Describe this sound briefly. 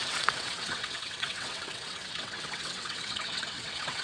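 Forest ambience: a steady high-pitched hiss that drops out briefly a few times, with rustling and small snaps of undergrowth as people move and pick through ferns and brush.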